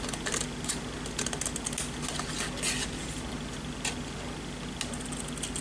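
Scissors trimming excess cardstock: faint, irregular snips and clicks, over a low steady hum.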